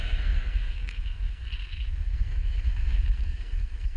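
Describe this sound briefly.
Wind buffeting an action camera's microphone during a downhill run on snow, with the hiss of snow scraping under the skis or board swelling and fading through the turns.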